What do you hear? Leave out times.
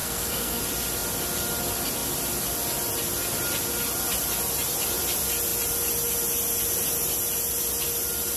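Steady machinery noise in a cheese-processing plant.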